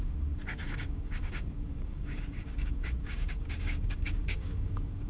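Pen writing on paper: a run of short, irregular scratching strokes.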